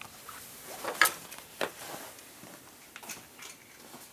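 A few light knocks and clatters of items being handled and set down on a metal workbench, the loudest about a second in and another just before two seconds.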